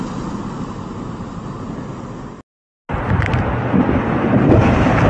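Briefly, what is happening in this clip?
Cyclone-driven storm waves breaking against a seawall and shore, with strong wind buffeting the microphone.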